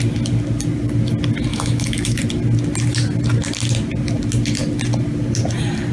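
A thin paper wrapper crinkling as small fingers pick it open to get at a tiny toy, with many small irregular crackles. A steady low hum runs underneath.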